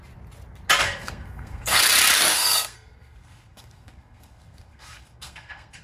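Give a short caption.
Cordless impact driver backing a screw out of a steel frame tube.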